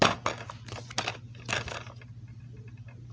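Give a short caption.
Plastic DVD case being handled and opened: scattered clicks and rattles of the plastic.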